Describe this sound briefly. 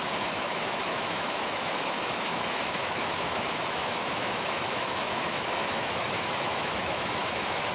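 Heavy rain pouring steadily onto broad leaves and undergrowth, an even, unbroken hiss.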